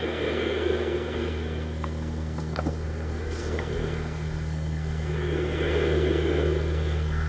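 An engine running steadily with a low, even hum, while a rushing noise swells and fades twice over it.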